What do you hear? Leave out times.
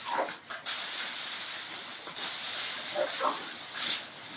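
Garden hose spray nozzle hissing steadily as its jet of water hits brick paving, with two small dogs giving scattered short barks and yaps as they chase the spray.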